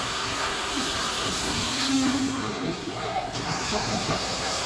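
DeLaval milking robot running during milking: a steady hiss of air and vacuum, with a brief low hum about two seconds in.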